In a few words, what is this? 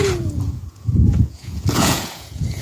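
animal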